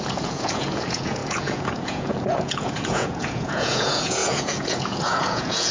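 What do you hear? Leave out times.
Close-miked eating: a person biting and chewing food, a string of irregular short clicks and soft mouth sounds.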